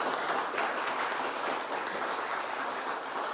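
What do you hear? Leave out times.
Audience applauding: many people clapping at once.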